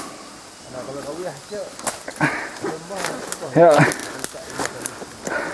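Leaf litter and twigs crackling, with scattered sharp snaps, as a hiker crawls through dense jungle undergrowth. People talk quietly, and a voice says "ya" about three and a half seconds in.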